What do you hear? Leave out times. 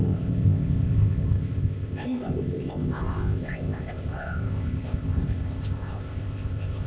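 Street traffic.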